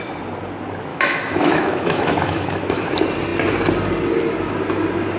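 A metal ladle stirring thick spinach gravy in an aluminium pressure cooker: a sharp clink against the pot about a second in, then scraping with occasional light clinks.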